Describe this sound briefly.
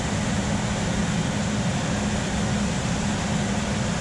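Coleman manufactured-home gas furnace's blower, driven by a constant-torque ECM motor, running steadily.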